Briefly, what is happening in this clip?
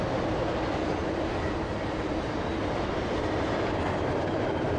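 Double-stack intermodal freight cars rolling past at trackside: the steady, unbroken sound of steel wheels running on the rails.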